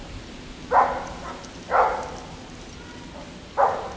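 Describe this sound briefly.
Labrador retriever barking: five short, sharp barks at uneven intervals.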